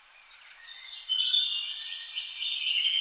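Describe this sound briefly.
Songbirds singing: overlapping phrases of quick trills, chirps and short whistles that come and go in bursts.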